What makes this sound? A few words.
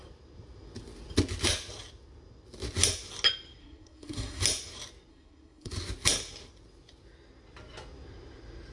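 knife chopping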